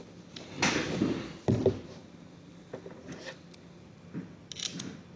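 Handling of an opened MacBook Pro's aluminium chassis: a brief rustle, then two sharp knocks in quick succession, followed by a few faint clicks.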